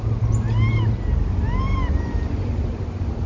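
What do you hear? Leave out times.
Monkeys crying over and over.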